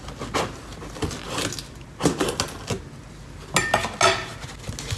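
A large knife slicing through the packing tape on a cardboard shipping box: scattered scraping and tapping of the blade on tape and cardboard, with a few sharper clicks about four seconds in.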